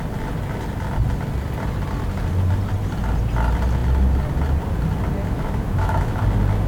Skibbereen - Skibbereen after heavy rain
A night time recording from the back window of my apartment after a heavy rainfall. Birds, cars, drainpipes, sounds from houses and drunken people all mixing together.
Recorded onto a Zoom H5 with an Audio Technica AT2022 resting on a windowsill.
Munster, Ireland, 26 July 2020